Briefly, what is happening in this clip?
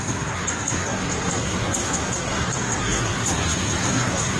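Street ambience: a steady low rumble of traffic with rapid, irregular high-pitched chirps running through it.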